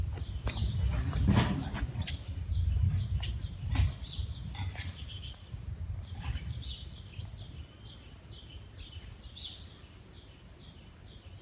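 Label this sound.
bird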